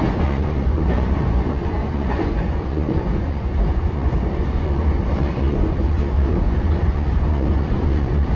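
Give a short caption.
JR East E233-5000 series electric train running at speed, heard from inside the passenger car: a steady, loud rumble of wheels on rail and car body.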